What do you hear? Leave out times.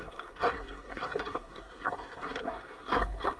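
A kayak being paddled through calm water.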